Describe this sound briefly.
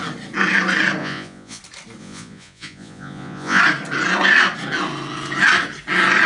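Entlebucher Mountain Dog puppies, four weeks old, vocalising.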